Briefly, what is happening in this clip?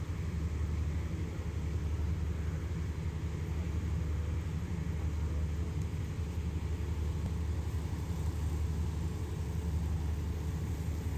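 Steady low drone of an express passenger train's diesel engines idling while it stands at the platform.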